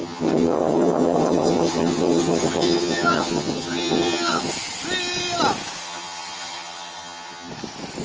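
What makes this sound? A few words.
bicycles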